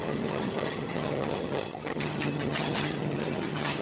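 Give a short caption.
Passenger train wheels running on the rails, heard from on board the moving train: a steady rumble with repeated clickety-clack over rail joints, and patches of denser clatter several times.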